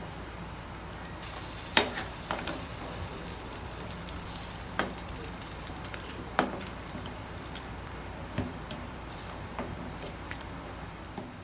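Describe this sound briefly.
Metal ladle stirring and scooping boiling broth in a stainless steel pot, knocking against the pot with several sharp clinks, over the steady hiss of the boiling soup.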